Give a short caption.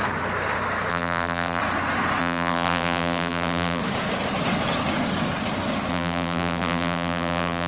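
Tractor engine running steadily under load while its rear-mounted straw-chopping implement cuts through dry standing straw, a loud continuous rushing noise over the engine's low hum.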